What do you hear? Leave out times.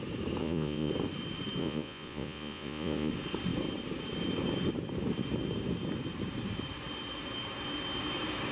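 Boeing 747-400 freighter's jet engines running on the ground: a steady low rumble with a thin high whine.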